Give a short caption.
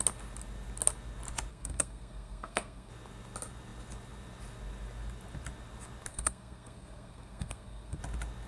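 Computer keyboard being typed on, with keystroke clicks coming in irregular runs and pauses.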